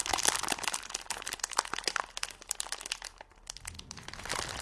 the sound of someone's bones getting chrunch